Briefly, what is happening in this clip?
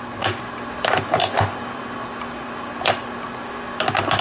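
Sharp metal clicks and taps, some single and some in quick clusters, from a socket tool tightening the two 8 mm nuts that hold the carburetor on a Stihl MS260 chainsaw.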